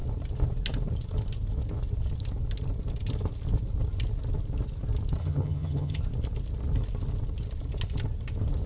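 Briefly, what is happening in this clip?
Wood fire crackling: frequent small pops and snaps scattered over a steady low rumble.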